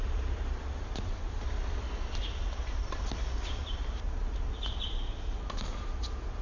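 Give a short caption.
Tennis racket volleying a tennis ball.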